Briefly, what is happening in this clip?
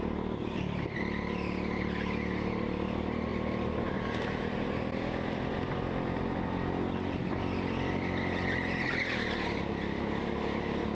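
Go-kart engine heard from on board, its pitch rising and falling as the kart accelerates down the straights and lifts for corners, with the tyres squealing several times as it slides through the bends on the smooth indoor track surface.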